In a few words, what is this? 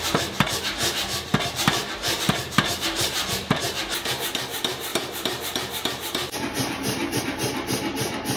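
power hammer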